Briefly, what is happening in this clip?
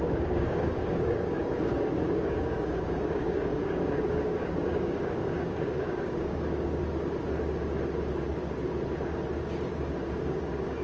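Interior running noise of a New Flyer C40LF natural-gas transit bus under way: a steady drone of engine and drivetrain with a faint held whine.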